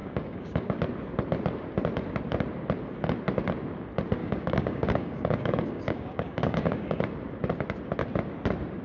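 Aerial fireworks display: shells bursting in a rapid, irregular run of bangs, several a second, over continuous crackling.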